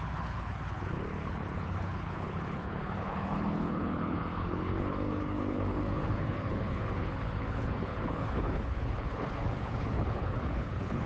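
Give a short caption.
Small motorbike engine running steadily at low revs.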